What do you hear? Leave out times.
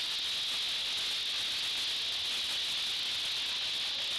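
Sustained audience applause, heard as a loud, steady, dense hiss.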